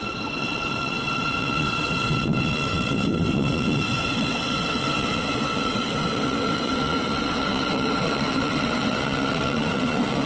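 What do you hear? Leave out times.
Thameslink Class 700 electric multiple unit drawing away along the platform, its traction motors whining in steady tones over a rolling rumble.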